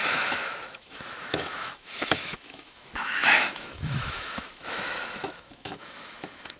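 A man's breathing and sniffing close to the microphone, several short puffs a second or two apart, with light clicks and scrapes of a folding knife slitting open a small fish on a wooden board.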